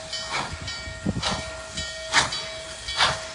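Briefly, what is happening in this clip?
Norfolk & Western J-class 4-8-4 steam locomotive 611 approaching, its exhaust chuffs and steam hiss growing louder as it nears, over a steady whine that holds one pitch throughout.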